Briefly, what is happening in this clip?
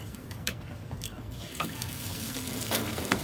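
Food sizzling on a hot flat steel griddle, with sharp clicks and scrapes of a metal scraper against the plate.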